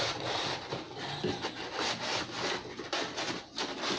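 Cardboard packaging rubbing and scraping as it is handled and pulled apart, with a sharp knock about one and a half seconds in.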